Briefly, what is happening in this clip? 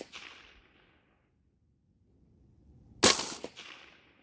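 AR-15 rifle with an 18-inch barrel firing 75 grain Hornady match ammunition.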